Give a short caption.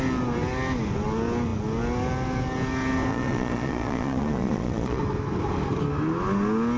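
Ski-Doo 800 snowmobile's two-stroke twin engine running hard under throttle.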